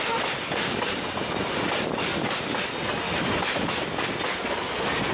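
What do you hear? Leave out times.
Wheels of a long freight train of empty flat wagons rolling past, clattering continuously over the rail joints.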